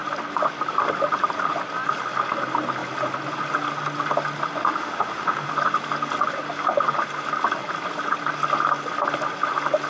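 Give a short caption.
Water splashing and lapping against the hulls of a catamaran under sail, with many small irregular slaps.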